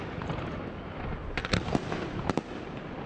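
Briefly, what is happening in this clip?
Professional aerial firework shells bursting: about a dozen sharp bangs, several coming in quick pairs and threes, over a continuous din that never dies away between them.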